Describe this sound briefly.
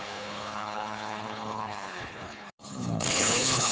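Drag-tuned Suzuki Satria FU single-cylinder four-stroke engine with a racing exhaust, revved up and down over and over.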